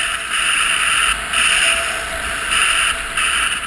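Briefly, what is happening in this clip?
Sliding down a firm, hard-packed groomed snow slope: a steady hiss and scrape of the gliding surface on the snow.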